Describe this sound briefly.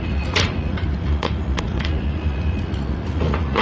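Fischer's lovebirds biting and gnawing a wooden perch in a wire cage: a few sharp clicks of beak on wood.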